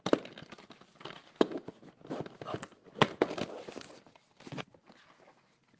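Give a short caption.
Plastic DVD case being opened by hand.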